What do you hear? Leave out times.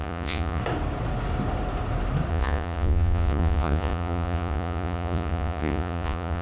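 Classroom room noise.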